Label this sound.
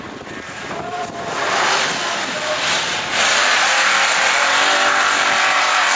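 race car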